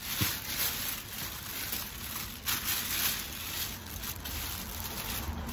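Soft, irregular rustling, swelling about once a second, with a small low knock about half a second in.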